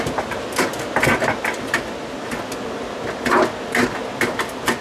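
Knockout in a thin sheet-metal LED light-fixture housing being rocked back and forth by hand to fatigue it out: irregular light metallic clicks and taps, with louder ones about a second in and again around three and a half to four seconds.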